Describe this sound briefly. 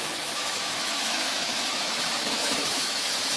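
Model trains running on the track, a Hornby HST and a Bachmann Class 45 hauling freight wagons.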